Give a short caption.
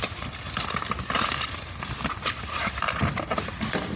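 A ToolKitRC M4Q charger being unboxed by hand: cardboard box and plastic wrapping rustling, with irregular clicks and knocks as the charger is pulled out and handled.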